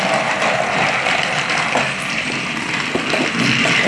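Battery-powered Thomas TrackMaster toy engine running along plastic track, a steady whirring of its small motor and wheels, with a few clicks about two seconds in and near the end.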